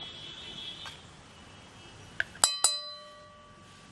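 A metal spoon tapped twice, quickly, against the rim of a stainless steel mixing bowl, knocking off corn flour. Each tap gives a sharp clink, and the bowl rings on for about a second.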